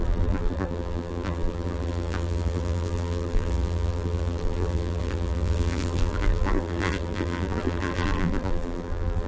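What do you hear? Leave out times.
JCB 3DX backhoe loader's diesel engine running steadily as the backhoe digs and dumps soil, with scattered clanks, knocks and scrapes of the bucket and falling earth.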